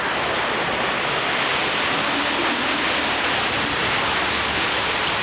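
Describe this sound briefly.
Steady rushing noise of wind and water on a moving canal tour boat, with a low steady hum of the boat's engine underneath.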